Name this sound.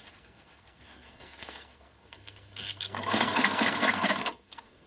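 sewing machine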